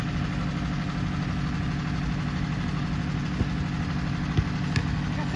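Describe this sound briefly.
Ball kicked on a football pitch, a few sharp thuds spread out.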